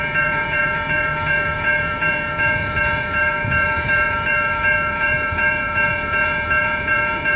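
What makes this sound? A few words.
level crossing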